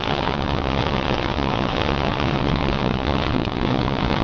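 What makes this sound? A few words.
wind noise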